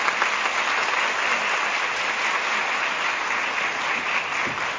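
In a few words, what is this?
audience applause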